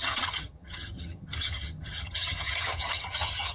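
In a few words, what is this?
RC car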